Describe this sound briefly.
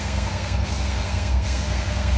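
A small electric piston air compressor runs with a low, pulsing throb and steady hum. Over it, compressed air hisses from a hand-held air-gun nozzle aimed at a carved wooden statue, with many brief breaks as the trigger is let off.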